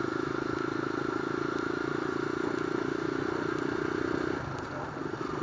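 Supermoto motorcycle engine running at a steady cruise, heard from the rider's own bike, then easing off about four seconds in as the throttle is rolled back.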